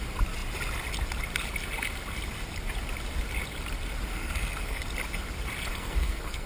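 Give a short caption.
Choppy water splashing and lapping against the hull of a narrow paddle craft under way, with a steady low rumble of wind on the microphone.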